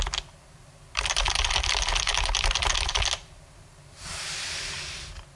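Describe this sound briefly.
Typing on a stock, unlubricated HHKB Pro 2 keyboard with Topre switches.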